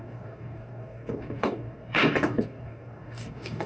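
A pair of dice thrown down a craps table: a couple of light clicks, then one sharp, loud clack a little after two seconds in as they strike the far end, followed by a short rattle of smaller clicks as they tumble and settle.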